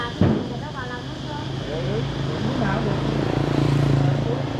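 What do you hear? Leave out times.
Road traffic passing on the street: a steady engine hum with several vehicles going by one after another, each swelling and fading.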